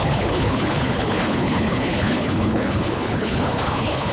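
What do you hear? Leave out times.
Double-stack container train's well cars rolling past close by, a steady loud rush of wheels on rail.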